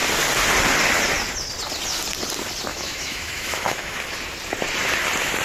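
Conifer branches and foliage rustling and brushing as someone pushes through dense undergrowth, in swells, with a few sharp twig cracks.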